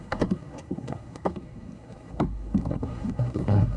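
Small, irregular plastic clicks and taps as wiring connector plugs are pried and pulled loose from the door panel's switch with a screwdriver.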